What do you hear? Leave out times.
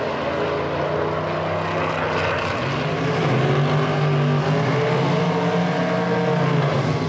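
Top Sportsman drag cars' V8 engines running loud and revving up and down at the strip.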